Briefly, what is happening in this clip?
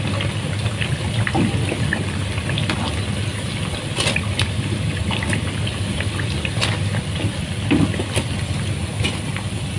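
Corn fritters deep-frying in hot oil in a wok: a steady sizzle with small crackling pops, the foam having died down as the fritters turn golden and near done. Metal tongs and a skimmer click against the pan now and then.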